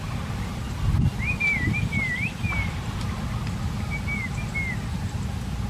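A bird sings a warbling whistled phrase twice, over a steady low rumble, with one dull thump about a second in.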